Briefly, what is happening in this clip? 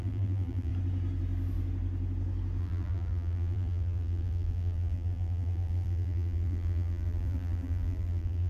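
A 1970 Dodge Dart Swinger's 340 small-block V8 idling steadily on its fast idle, with the engine still cold.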